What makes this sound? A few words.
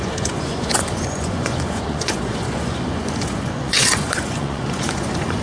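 outdoor ambience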